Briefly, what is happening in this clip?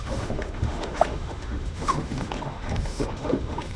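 Wind buffeting the microphone and choppy water slapping against a small boat's hull, with scattered knocks and clicks.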